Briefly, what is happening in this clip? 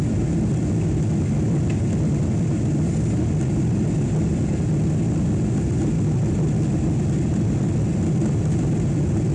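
Steady low rumble of a Boeing 777-300ER airliner heard from inside the passenger cabin in flight: its GE90 turbofan engines and the airflow over the fuselage, holding constant.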